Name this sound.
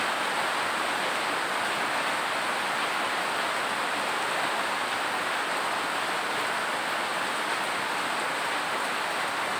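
rain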